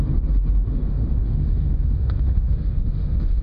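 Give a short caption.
Mazda MX-5's four-cylinder engine running steadily at low revs, heard from inside the cabin over road noise.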